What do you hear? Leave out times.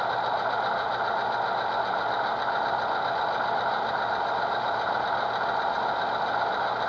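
HO-scale Santa Fe PA and PB diesel locomotives' ESU Select sound decoders playing a diesel engine sound through small speakers, running steadily.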